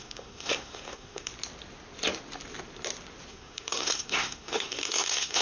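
Crunchy clear slime loaded with small round beads being stretched and then squeezed by hand, giving irregular crackles and crunches. The crackling is sparse at first and grows thicker and louder about halfway through, as the hands start squeezing.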